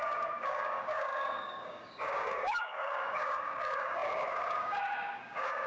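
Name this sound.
dog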